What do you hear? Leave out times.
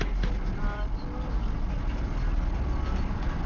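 Motor vehicle driving, a steady low rumble of engine and road noise, with a few short knocks or rattles.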